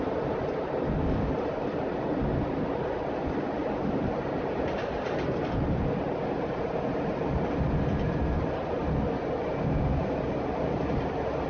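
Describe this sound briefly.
Scania N94UD double-decker bus's 9-litre diesel engine running under way, heard inside the saloon as a steady low drone mixed with road and body noise.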